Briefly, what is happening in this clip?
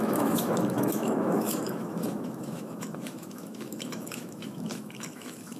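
Close-miked ASMR eating.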